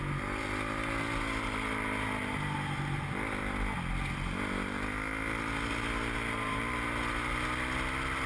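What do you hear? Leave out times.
Enduro dirt bike engine under way on a dirt road, its pitch climbing and dropping again and again as the rider accelerates and shifts through the gears.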